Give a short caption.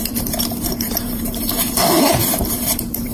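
Fabric medical pouch being opened by hand: its zipper and fabric handled quietly.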